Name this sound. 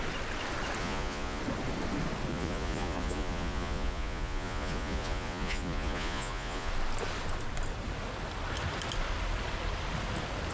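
waves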